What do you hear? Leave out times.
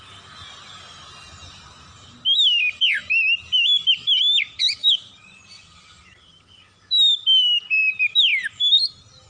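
Male oriental magpie-robin singing: bursts of rapid, clear whistled notes that sweep up and down.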